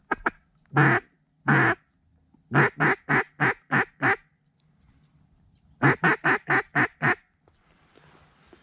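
Duck call blown close by in hen-mallard quacks: a few short quacks, two longer drawn-out quacks, then two quick runs of about six quacks each at roughly four a second, calling to a flock that is coming in to the decoys.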